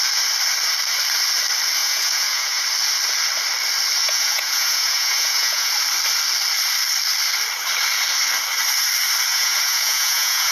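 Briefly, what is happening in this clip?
Beef pieces sizzling in a small frying pan on an Iwatani Junior Compact single gas burner.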